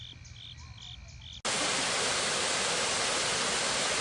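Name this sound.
animal chorus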